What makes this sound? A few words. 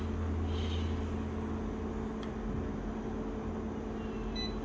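photocopier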